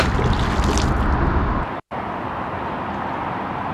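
A hooked sheepshead splashing at the water's surface beside the boat, a couple of short sharp splashes over a low wind rumble. It cuts off suddenly about halfway through, leaving a quieter steady outdoor hiss.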